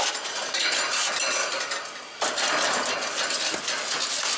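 Sheet-metal top panel of a heat pump's outdoor unit, with the fan mounted under it, being handled and tipped over. Irregular metallic clanks and rattles, with a louder clatter about halfway through.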